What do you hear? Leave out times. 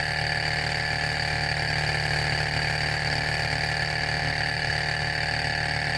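Sunnytech model Stirling engine running steadily on its alcohol lamp, the flywheel and pistons whirring with a constant whine, while it belt-drives a small motor used as a generator.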